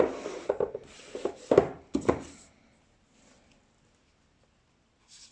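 Oracle cards and their cardboard box being handled on a wooden tabletop: a quick run of taps, knocks and rubs over about two and a half seconds. Near the end there is a brief card-sliding rustle.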